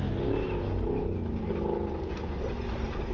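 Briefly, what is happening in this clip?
Trophy Truck off-road racing engine revving hard, its pitch climbing and dropping again and again with throttle changes and gear shifts.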